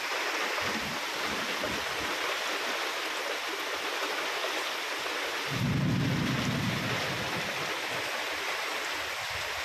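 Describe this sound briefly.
Heavy rain pouring steadily in a nor'wester thunderstorm.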